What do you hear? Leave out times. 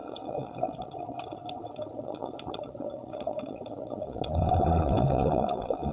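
A scuba diver breathing through a regulator underwater.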